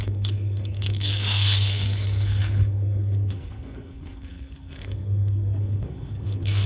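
Coconut leaflets being torn and scraped off their midribs by a gloved hand, a dry tearing and rasping. Under it runs a low steady hum that drops out for a second or so about three and a half seconds in.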